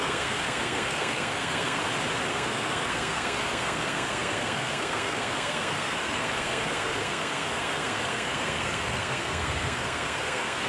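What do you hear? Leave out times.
Steady rain falling, a constant even hiss with no let-up.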